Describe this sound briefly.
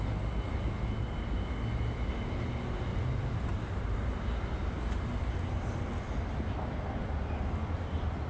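Steady low rumble of city street ambience picked up by a walking camera.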